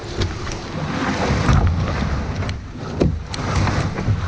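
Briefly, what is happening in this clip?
A canoe being dragged and pushed through thick brush: branches and leaves scraping and rustling against the hull, with irregular knocks and twig crackles.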